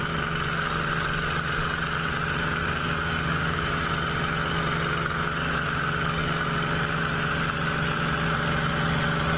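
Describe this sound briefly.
Grumman F8F Bearcat's Pratt & Whitney R-2800 eighteen-cylinder radial engine running at high power through lift-off and the climb. It is heard from inside the cockpit as a steady, loud drone mixed with a rushing of air.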